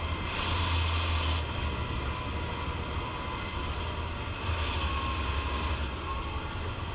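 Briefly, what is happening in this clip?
John Deere 7250R tractor's six-cylinder diesel engine running at road speed, heard close to its exhaust stack: a steady low drone with a whine that drifts up and down in pitch.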